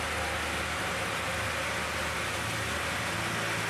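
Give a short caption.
CD horizontal band sawmill cutting lengthwise through a large log: steady, loud run of the band blade and drive motors with the hiss of sawdust.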